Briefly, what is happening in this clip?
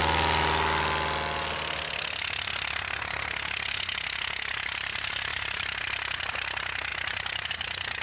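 Engine and propeller of a vintage pusher biplane in flight, a steady droning note.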